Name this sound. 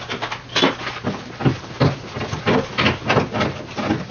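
sheet metal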